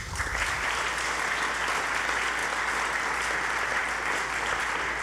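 Audience applauding, a steady wash of many hands clapping that starts about half a second in.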